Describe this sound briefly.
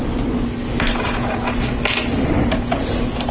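Plastic LEGO Technic parts clicking and rattling as an axle is pushed through and gears are fitted onto axles, a handful of scattered sharp clicks. A steady low hum runs underneath.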